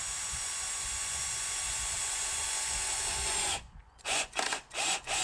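Cordless drill driving screws on low speed, running steadily for about four seconds with its pitch sagging slightly before it cuts off. It is followed by a quick series of short trigger blips as the screw is seated.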